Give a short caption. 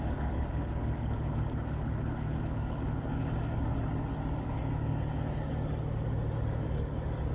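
Caterpillar C15 inline-six diesel in a Peterbilt 386 semi truck idling steadily.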